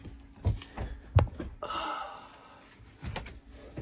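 Scattered light clicks and knocks of hands and tools handling wiring and the camera at close range, one sharp click about a second and a half in the loudest, a soft rustle after it, and a faint steady hum underneath.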